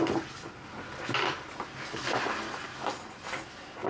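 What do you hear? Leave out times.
Irregular clicks, light knocks and rustling of things being handled in a plastic tub.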